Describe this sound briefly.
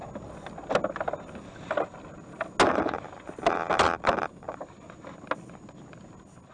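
Steady rush of river water and wind on the microphone, broken by a series of short, sharp knocks and splashes at the side of a wooden boat.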